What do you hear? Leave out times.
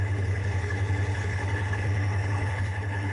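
A diesel-electric locomotive's engine runs loudly as it nears.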